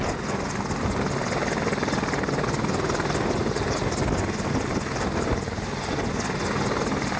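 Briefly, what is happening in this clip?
AH-64 Apache attack helicopter, with its twin turboshaft engines and main rotor running at flight power and a fast, even rotor beat.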